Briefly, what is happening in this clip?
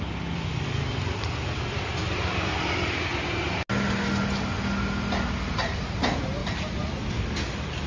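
Steady low rumble of road traffic from passing vehicles.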